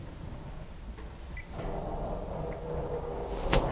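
Motorized projection screen starting to roll up: a steady motor hum begins about halfway through, and a single sharp click comes near the end.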